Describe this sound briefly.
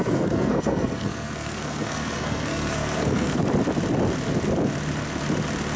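Small outboard motor of a coaching launch running steadily.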